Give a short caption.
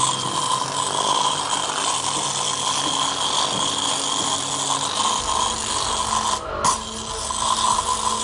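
StarQ W3 electric pressure washer running steadily, its water jet hissing as it blasts a potato and brick.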